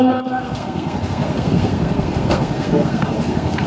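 Steady open-air background of a crowd of spectators talking, with wind on the microphone; a man's voice breaks off in the first half second, and a few faint sharp sounds come later.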